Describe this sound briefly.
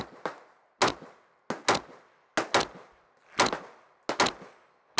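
KelTec PLR-16 pistol in 5.56 firing semi-automatically: about twenty sharp shots in quick, uneven succession, each ringing out with a short echo.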